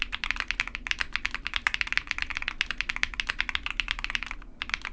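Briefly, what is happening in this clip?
Continuous fast typing on an OwLab Mr Suit gasket-mounted tenkeyless mechanical keyboard with lubed Zaku switches, a POM plate, PE foam and plate foam, and GMK ABS keycaps.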